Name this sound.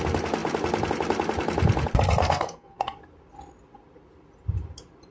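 sewing machine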